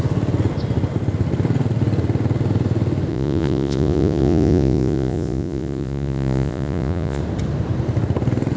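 Motorcycle engine running as it is ridden, a steady low rumble whose pitch rises a little about halfway through, then eases back.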